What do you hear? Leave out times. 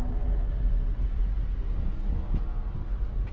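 Toyota LandCruiser 200 series driving on a dirt track, heard from inside the cabin: a steady low rumble of engine and tyres, with the engine note rising and falling a couple of times.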